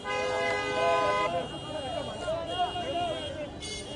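A car horn sounds once for about a second, beginning just after the start, over a crowd of voices shouting and calling.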